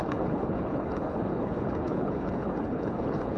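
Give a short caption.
Bicycle riding on a paved trail.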